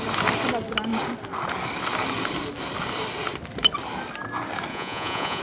Sound effects > Objects / House appliances
Grinding cumin in La Cancha market in Cochabamba, Bolivia.